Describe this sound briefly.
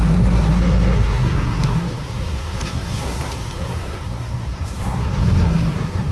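Diesel engine of heavy earthmoving equipment running.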